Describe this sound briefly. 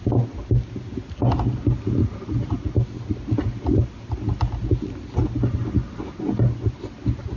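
Small screwdriver clicking and scraping in the pivot screw of a Brous Blades Exo folding knife while it is being loosened, with light handling noise from the knife and hands. Irregular faint clicks, a few louder ones standing out.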